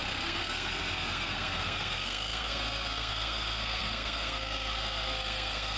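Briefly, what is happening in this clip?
Mahindra Arjun 605 DI tractor's diesel engine running as the tractor pushes through deep paddy-field mud.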